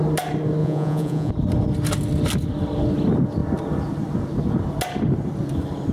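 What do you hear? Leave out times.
Adventure Force Sentry X2 foam-ball blaster being primed and fired repeatedly.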